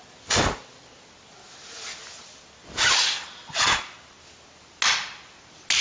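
Five short, loud noises made close to the robot's noise sensor to set it off; the last two are sharp cracks that die away quickly.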